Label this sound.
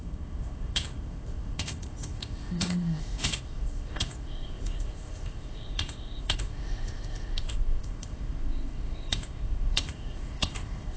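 computer mouse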